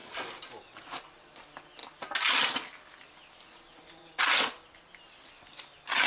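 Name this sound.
shovel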